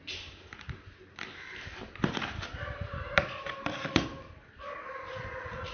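Bread dough being handled on a wooden worktable: rustling with a few sharp knocks and thuds as it is turned out and pressed flat by hand. A faint steady tone sets in about halfway.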